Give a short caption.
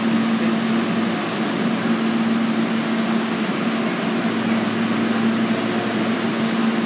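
Stopped R160 subway train humming steadily with its doors open, a single steady low tone over an even rush of fan-like noise from its onboard equipment.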